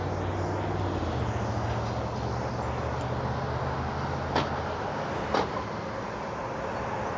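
Traffic at a city intersection: a city bus's engine hums low as it turns through, with cars passing. About halfway through come two sharp knocks, about a second apart.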